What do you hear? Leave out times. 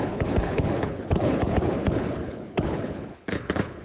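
A 278-shot fireworks cake of 0.8-inch tubes firing in rapid succession: launch thumps and bursting shells overlapping into a near-continuous barrage.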